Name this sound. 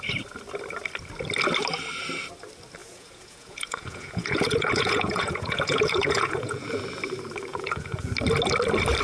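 scuba bubbles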